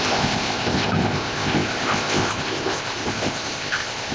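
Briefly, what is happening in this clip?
Bulldozer's diesel engine running steadily, with scattered metallic clanks and knocks.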